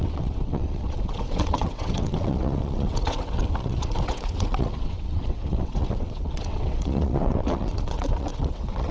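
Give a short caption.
Mountain bike descending a rough dirt trail at speed: steady wind rumble on the microphone under a continual rattle and clatter of knocks as the bike chatters over bumps and roots.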